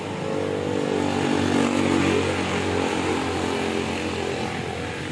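An engine passing by, a steady pitched hum that grows louder to a peak about one and a half seconds in and then slowly fades.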